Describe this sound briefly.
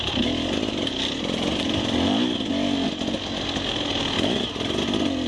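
Enduro motorcycle engine heard from on the bike itself, revving up and falling back again and again as it is ridden hard along a dirt trail, with a steady hiss over it.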